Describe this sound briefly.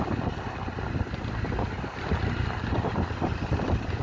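Wind buffeting the microphone on a moving motorcycle, over the low, steady drone of its engine.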